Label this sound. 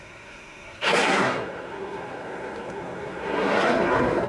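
firecracker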